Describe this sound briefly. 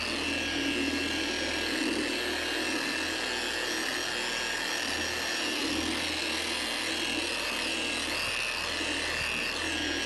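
Dual-action polisher running with a steady whine, its compound-loaded medium cutting pad working the clear coat to take out sanding scratches.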